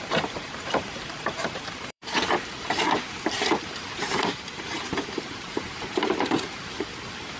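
Hollow green bamboo poles knocking and clacking against one another as they are shifted and pressed into place, in irregular clusters of sharp knocks over the steady sound of running water.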